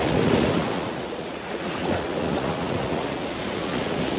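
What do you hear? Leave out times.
Ocean waves washing in.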